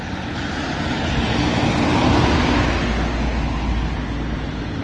Soundscapes > Urban
The car driving by was recorded In Tampere, Hervanta. The sound file contains a sound of car driving by. I used an Iphone 14 to record this sound. It can be used for sound processing applications and projects for example.